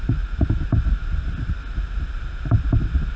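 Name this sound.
knocks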